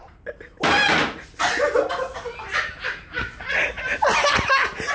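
A woman laughing hard in repeated bursts, cracking up.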